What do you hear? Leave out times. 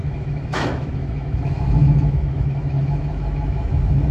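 Vehicle engines running steadily as a classic Ford Mustang coupe is driven up a car carrier truck's loading ramps.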